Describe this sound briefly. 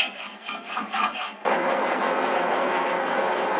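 Metal lathe running with an aluminium bar spinning in its chuck.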